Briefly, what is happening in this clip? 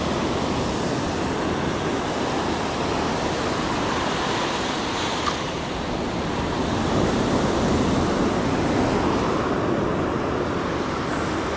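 Ocean surf breaking and washing up the beach in a steady rush that swells and eases slowly, with some wind rumble on the microphone.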